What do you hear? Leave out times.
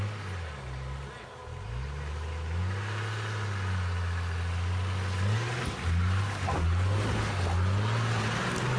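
A 4x4 off-road vehicle's engine revving up and down repeatedly as it crawls over rocks and mud.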